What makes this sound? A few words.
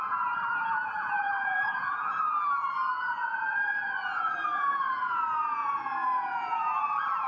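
police siren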